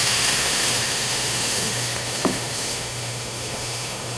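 Shrimp sizzling in olive oil and butter in a stainless steel sauté pan, just after a splash of white wine has gone in; the sizzle is strongest at first and dies down gradually. One light tap about halfway through.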